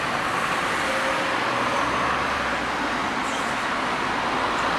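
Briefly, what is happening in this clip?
Scania R580 truck's V8 diesel engine running as the truck drives along the road, getting louder as it comes near, over steady tyre and road noise.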